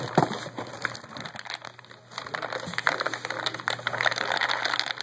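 Many small pellets crackling and rattling as hands rub a clump of stuck-together pellets, loose pellets breaking off it and falling into a cardboard box. The crackling thins out briefly about two seconds in, then comes back busier.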